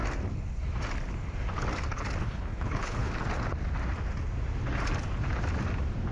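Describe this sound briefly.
Kellys Noid downhill mountain bike ridden fast down a rough trail: wind rushing over the camera microphone, with the rumble and steady clatter of tyres and frame over rocks and roots.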